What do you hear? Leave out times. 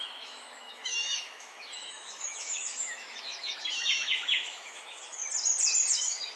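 Birds singing: a busy stream of high chirps and trills one after another, with a few short held whistles.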